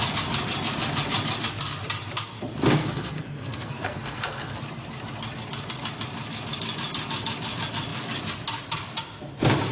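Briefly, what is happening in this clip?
Automatic chain-link fence weaving machine working 4 mm wire: a steady mechanical run with a fast, even clatter.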